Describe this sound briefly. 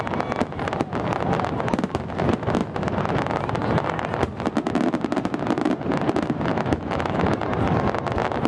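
Aerial fireworks shells bursting in a dense, unbroken barrage.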